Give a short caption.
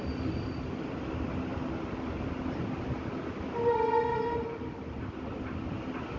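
Express train running on rails, heard from on board: a steady rumble of wheels on track.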